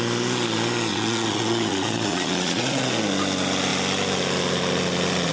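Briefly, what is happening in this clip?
Diesel engine of a Valtra-bodied pulling tractor running at full power under load, pulling the weight sled.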